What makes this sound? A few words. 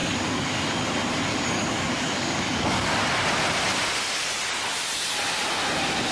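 jet engine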